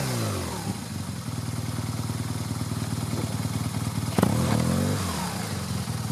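BMW R 1200 GS Adventure's boxer twin running while its rear wheel spins in loose dirt, the bike bogged in a rut. The revs drop just after the start, hold steady, then rise and fall again briefly about halfway through.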